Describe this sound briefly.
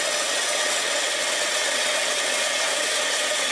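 Kingtex 2-needle 4-thread cylinder bed overlock machine running at high speed while sewing on a circular neckband: a steady whir with a fixed high pitch.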